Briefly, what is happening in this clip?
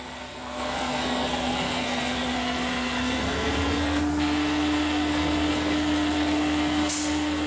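Train engine running with a steady hum over a noisy rush.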